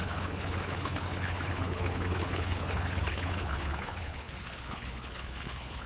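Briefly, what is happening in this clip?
A steady hiss like rain or splashing water runs throughout.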